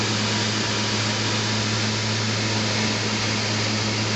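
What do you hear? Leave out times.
Steady drone of a sightseeing aircraft's engine and airflow heard from inside the cabin: a constant low hum over a rushing noise, unchanging throughout.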